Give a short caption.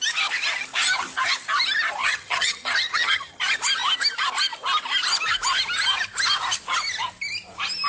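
Several dogs barking and yelping in rapid, overlapping bursts with hardly a pause.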